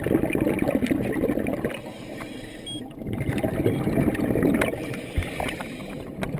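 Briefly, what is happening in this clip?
Underwater rushing and bubbling of turbulent water in a strong current, muffled through the camera's underwater housing.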